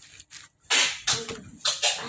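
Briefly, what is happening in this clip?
Bubble wrap and a plastic bag crinkling and rustling in irregular bursts as they are unwrapped and pulled off a phone screen.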